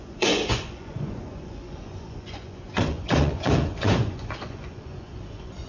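Five sharp knocks: one about half a second in, then four in quick succession about three to four seconds in.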